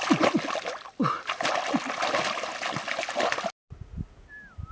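Hands splashing and sloshing in shallow muddy water, groping for fish, in a dense run of irregular splashes. It cuts off suddenly; near the end a single thin, slightly wavering whistle begins.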